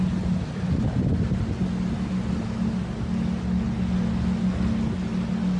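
Steady low hum of a cruise ship's engines and machinery over an even hiss of wind and sea.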